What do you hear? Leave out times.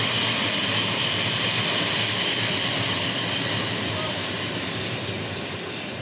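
NS double-deck electric passenger train passing, its wheels running on the rails in a steady rush.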